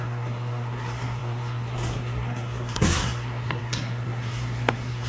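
Miniature Australian Labradoodle puppies scuffling with toys on blankets and tile: a few light clicks and a short rustling scrape about three seconds in, the loudest sound, over a steady low hum.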